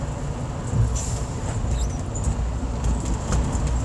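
Semi truck's diesel engine running with a steady low rumble, heard from inside the cab as the truck rolls slowly, with a light knock about a second in and a few small rattles.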